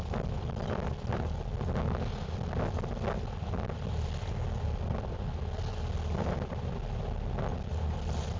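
Wind buffeting a phone's microphone aboard a boat: a steady, loud rush with frequent gusty thumps over a low rumble.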